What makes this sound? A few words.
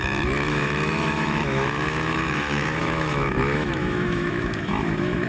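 ATV engine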